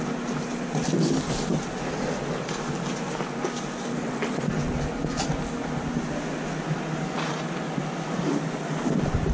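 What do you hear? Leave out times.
A steady low mechanical hum, like a fan, under soft intermittent rustling and light knocks of hay being handled.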